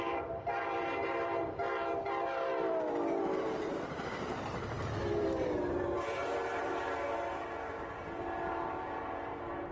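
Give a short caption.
Amtrak or CTrail GE Genesis diesel locomotive's multi-chime air horn blowing a long series of blasts with short breaks as the train approaches.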